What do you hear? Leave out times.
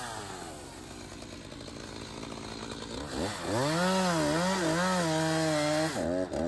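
Echo CS-590 two-stroke chainsaw cutting through a fallen tree trunk, its engine pitch rising and falling over and over as the chain bites and frees in the wood.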